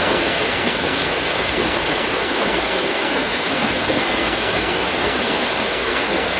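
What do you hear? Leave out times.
Water splashing and pouring steadily as a turning wooden water-scooping wheel (Wasserschöpfrad) lifts it in its buckets and lets it spill back down.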